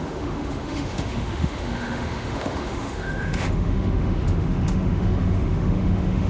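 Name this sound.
bus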